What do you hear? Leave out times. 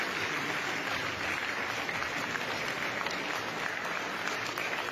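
Steady applause: many people clapping continuously.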